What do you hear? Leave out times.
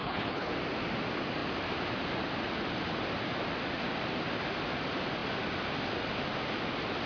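Loud, steady rush of water pouring through a dam's flood spillway, unbroken throughout.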